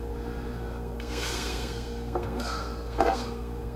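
Two daggers being drawn from leather sheaths: sliding scrapes about a second in and again near the end, with a brief louder sound near the end, over a steady faint hum.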